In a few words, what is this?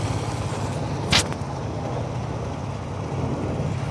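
motorcycle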